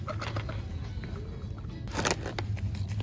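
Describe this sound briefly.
Rustling and crinkling of packaging or bags being handled.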